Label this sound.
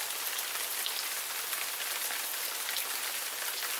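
rain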